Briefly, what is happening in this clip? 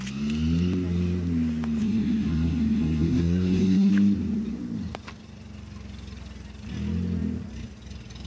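Volkswagen Golf Mk3 hatchback's engine as the car is driven over a grass field, revving up and down through the gears.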